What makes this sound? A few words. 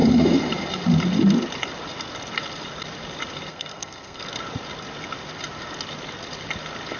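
scuba bubbles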